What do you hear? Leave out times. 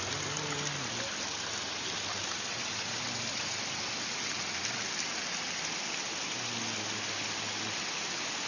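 Steady rush and splash of water pouring from roadside spring spouts onto the ground, with runoff trickling down a mossy wall.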